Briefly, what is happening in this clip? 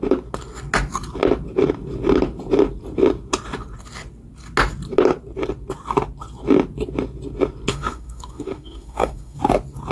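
A person biting and chewing crunchy balls of Georgia white clay.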